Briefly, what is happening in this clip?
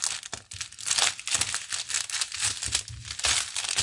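Small clear plastic packet of diamond-painting rhinestones crinkling in the fingers as it is worked to tear it open, in irregular bursts of crackling.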